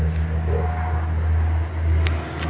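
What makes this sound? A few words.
vehicle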